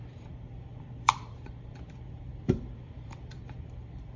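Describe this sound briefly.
A few light clicks and knocks.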